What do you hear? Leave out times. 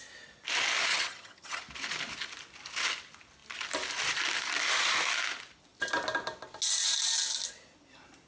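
Small white decorative pebbles being dropped into a glass terrarium vessel, clattering and clinking against the glass and each other in a run of bursts.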